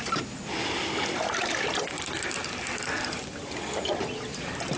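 River water lapping and splashing at a small boat's side, with scattered sharp clicks and knocks, as a hooked blue catfish is brought up to the boat.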